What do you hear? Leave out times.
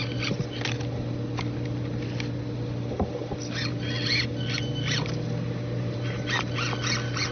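Axial SCX24 1/24-scale RC crawler's small electric motor and gears whining in short, squeaky bursts as it crawls over rocks, over a steady low hum.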